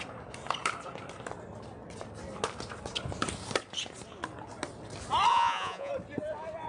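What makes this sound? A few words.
voices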